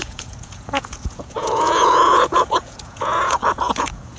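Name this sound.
chickens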